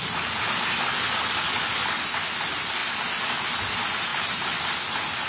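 Audience applauding in a large hall: steady, dense clapping that starts just as the speech stops.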